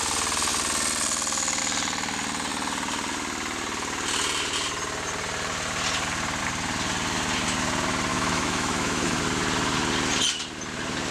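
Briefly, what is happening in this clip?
Small engine of a motorized banana-cableway trolley running steadily as it hauls along the overhead cable.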